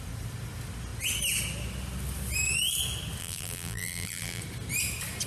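Several short, high-pitched squeaky calls that sweep sharply upward, with a longer one about two and a half seconds in, over a steady low rumble.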